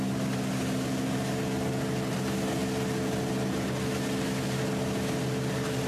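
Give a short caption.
Volvo Penta 4.3 V6 inboard engine of a Draco 1800 motorboat running steadily under way, heard on board, with wind and water rushing past the hull.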